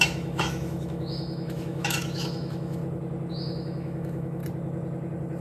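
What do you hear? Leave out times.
Scattered knocks and clinks of a stainless steel bowl as dough is kneaded by hand in it.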